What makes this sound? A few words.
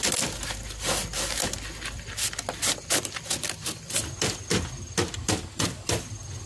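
knocks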